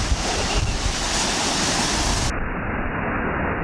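Baltic Sea surf washing onto the shore, with strong wind buffeting the microphone in a steady low rumble.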